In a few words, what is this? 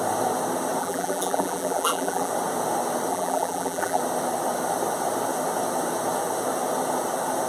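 background noise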